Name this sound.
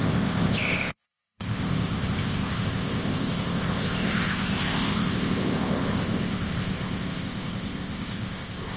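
ambient hum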